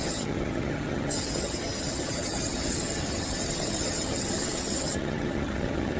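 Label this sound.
refrigerant hiss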